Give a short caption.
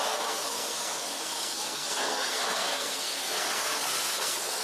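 Hynade air plasma cutter's torch cutting 14-gauge steel sheet on a CNC plasma table, a loud steady hiss as the torch traces the cut, running on 30 PSI of air.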